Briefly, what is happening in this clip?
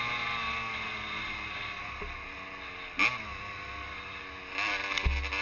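Honda dirt bike engine, heard from on board, revving up and dropping back again and again as the rider shifts through the gears. Bursts of wind noise buffet the microphone.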